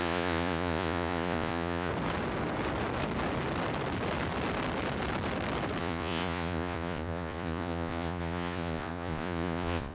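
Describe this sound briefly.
Wind buffeting the microphone on a moving motorcycle, a loud steady rush with the bike's engine and road noise underneath.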